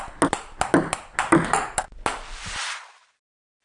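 A quick, uneven run of about ten sharp clicks over two seconds, ending in a short whoosh that fades out.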